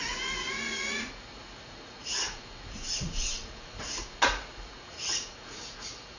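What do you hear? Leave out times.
Small electric gear motors of a tracked inspection robot's arm and camera pan-tilt whining.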